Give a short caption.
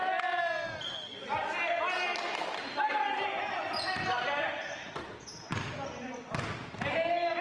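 Live basketball game in a gym: the ball bouncing on the hardwood floor, sneakers squeaking and players' short, indistinct calls, echoing in the large hall.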